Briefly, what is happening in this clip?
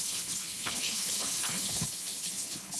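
Kitchen faucet running into a stainless steel sink while juicer parts are rinsed and scrubbed under the stream, with a few knocks of the parts against the sink.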